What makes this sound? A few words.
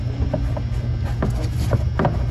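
airbox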